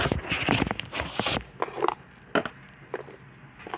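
Handling noise from a camera being moved and set by hand: a loud rustling rub for about a second and a half, then a few light knocks.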